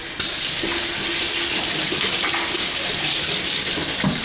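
Kitchen tap running into a sink as a steady hiss for about three seconds, starting shortly after the beginning and stopping near the end, followed by a single short knock.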